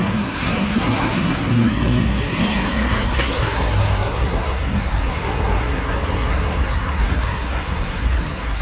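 Steady low rumble of road traffic, with a vehicle engine loudest in the first few seconds and then fading.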